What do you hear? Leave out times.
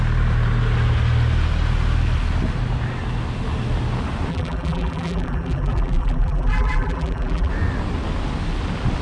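Busy city street traffic: a steady low rumble of vehicle engines and road noise.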